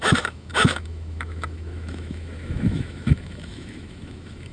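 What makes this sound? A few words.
airsoft gun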